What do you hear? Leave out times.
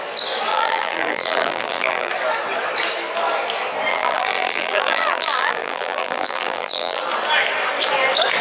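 Basketball bouncing on a hardwood court amid a game in a large echoing sports hall, with repeated sharp impacts over indistinct shouting and chatter from players and spectators.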